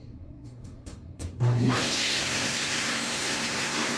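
Tankless public-restroom toilet flushing: after a few light clicks, a sudden loud rushing whoosh sets in about one and a half seconds in and runs for nearly three seconds before dropping back to a quieter rush.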